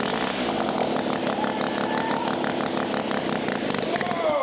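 Freshly rebuilt Sachs KM24 single-rotor Wankel rotary engine running on its first start after the rebuild, with no exhaust fitted, a steady note with a rapid even crackle of firing. Near the end it slows with a falling pitch and stops.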